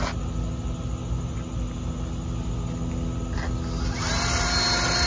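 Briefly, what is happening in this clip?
Cordless drill with a paddle mixer stirring two-part expanding foam in a plastic cup.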